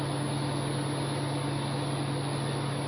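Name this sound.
machine hum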